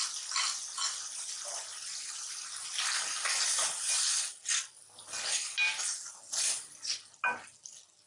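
Wooden spatula scraping and knocking against a metal karahi while stirring wet chicken pieces with green chillies, in irregular strokes; a few knocks ring briefly off the pan.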